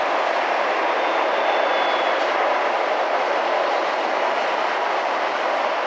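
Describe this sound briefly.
Steady roar of jet aircraft noise across the airport apron, an even rushing sound with no change in level.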